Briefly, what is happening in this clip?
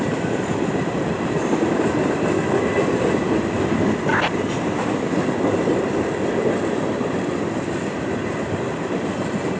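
Freight cars (covered hoppers and tank cars) rolling past, a steady noise of steel wheels running on the rails.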